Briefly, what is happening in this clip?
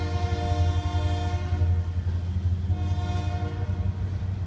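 Union Pacific GP38-2 diesel locomotive's air horn sounding the grade-crossing signal: two long blasts, a short one and a long one.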